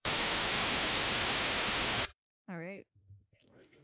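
A loud burst of white-noise static, about two seconds long, that starts and stops abruptly. It is an editing transition effect between segments, and a voice begins soon after it.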